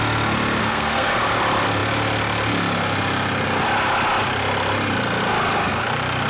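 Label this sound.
reciprocating saw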